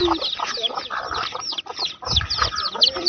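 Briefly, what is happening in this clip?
Chickens clucking.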